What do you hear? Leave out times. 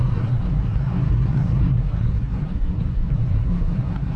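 Motorcycle engine running steadily while riding at cruising speed.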